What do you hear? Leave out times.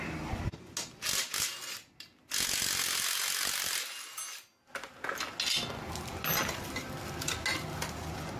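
Steel bumper brackets and hand tools being handled: scattered light metal clicks and clanks.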